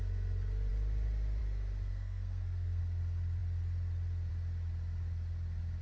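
Buick Regal GS's 2.0-litre turbocharged four-cylinder engine idling steadily just after a cold start, heard from behind the car at the exhaust tips.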